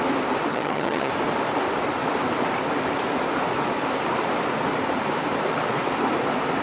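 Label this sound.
flowing water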